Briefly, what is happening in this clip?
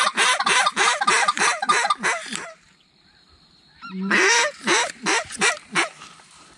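A duck call blown in a series of hail-style runs.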